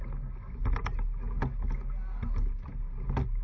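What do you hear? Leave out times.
Racing eight being rowed hard.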